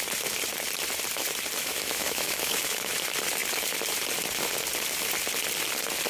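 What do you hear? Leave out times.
Steady rain falling on a surface, a dense mass of small drop impacts at an even level throughout.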